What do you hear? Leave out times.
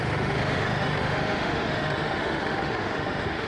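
Massey Ferguson 65 tractor engine running steadily at idle.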